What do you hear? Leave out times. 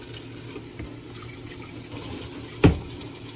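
Kitchen work sounds: water running or splashing over a steady low hum.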